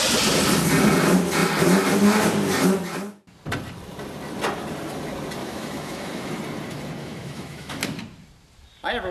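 For about four seconds, the Saab Sonett's V4 engine runs loudly with voices over it, then cuts off suddenly. A large sliding barn door follows, rolling open on its track with a steady rumble and a couple of sharp clacks.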